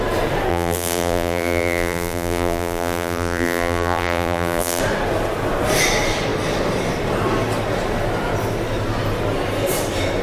Motorway service station, Downside, Cobham, Surrey, UK - Motorway service stations sound like swimming pools
Pausing at the service station on the M25 home, we were sitting having our coffees when I realised that the service station soundscape really reminded me of a huge swimming pool. The hum of electricity, the fraught children yelling, the huge expanses of glass reflecting all the sounds... ok the coffee-making sounds are less swimming-pool like but the din of many people in a large, reflective space was quite astounding. What a soup of noises. I drank my coffee and tuned in to the soup. Weirdly, you can't see the services at all on the aporee map; I think the satellite imagery predates this build. It feels very strange to overlay this very industrial, car-related racket onto a green field site. But I did double check the post-code and this is where the sound is. Maybe in thousands of years time aporisti will overlay this recording with the sounds of birds and trees once again.